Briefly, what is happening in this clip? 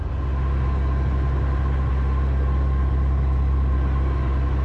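Massey Ferguson 3690 tractor engine running steadily under load as it pulls a six-furrow wagon plough, heard from inside the cab.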